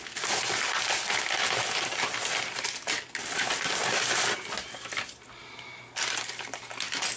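Plastic mailer and packaging crinkling and rustling as a package is unpacked by hand, with a few sharp knocks. It goes quieter for a moment around six seconds, then rustles again near the end.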